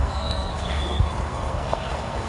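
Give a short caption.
Footsteps on a leaf-littered forest trail over a steady hum of distant highway traffic, with short high bird chirps a few times.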